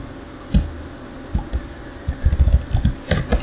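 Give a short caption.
Membrane computer keyboard being typed on.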